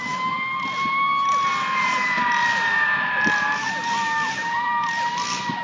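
Emergency vehicle sirens sounding together: one holds a steady high tone that sags slightly in pitch midway and recovers, while the other repeats a quick rise-hold-fall yelp about three times every two seconds.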